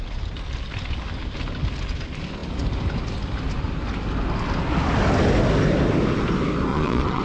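A car passing on a dirt road, its engine and tyre noise swelling to a peak about four and a half to five and a half seconds in and then fading off slowly, over a steady rumble of wind on the microphone.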